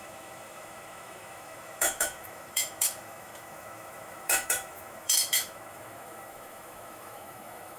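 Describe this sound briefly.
Metal spoons clinking and tapping against a ceramic plate and the rim of a stainless steel pot as spices are knocked into the water.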